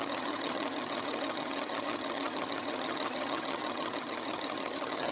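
Audi A6 3.0 TDI's V6 diesel engine idling steadily, heard from over the open engine bay. It runs evenly, described as quiet, the sign of an engine in good condition.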